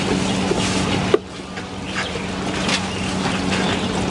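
A knife cutting and scraping a fish on a wooden chopping board, with short taps and scrapes and one sharp knock about a second in. Behind it runs a steady low machine hum.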